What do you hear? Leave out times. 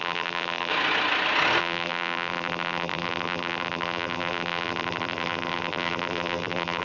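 John Deere 310E loader backhoe's four-cylinder diesel engine running as the machine drives.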